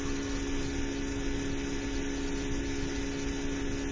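Steady electrical hum with a constant hiss underneath: room tone with no other events.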